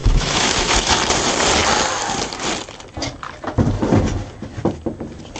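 Clear plastic bag crinkling as it is handled around a football helmet, with a few soft knocks in between. The crinkling is busiest for the first few seconds, eases off, and starts again near the end.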